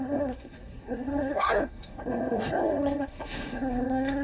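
A puppy whining and grumbling in protest: four drawn-out, pitched cries in a row, with a sharp high yelp about one and a half seconds in, as it complains while its littermates eat.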